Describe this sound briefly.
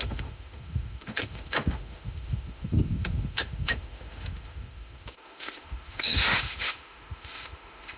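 Irregular clinks, taps and scrapes of a metal hand tool against concrete blocks during block-wall work, with sharp knocks scattered throughout.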